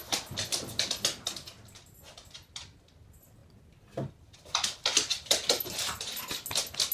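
A dog's claws clicking on a hardwood floor as it walks, many quick taps. The clicking stops for about two seconds, with a single knock in the quiet, then starts again as the dog walks back.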